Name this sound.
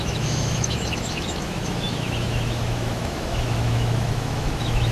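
bird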